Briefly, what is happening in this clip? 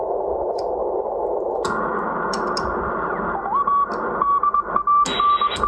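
Collins 75A-4 receiver's audio: band noise through a narrow filter, with steady whistle-like tones near 1 kHz coming and going.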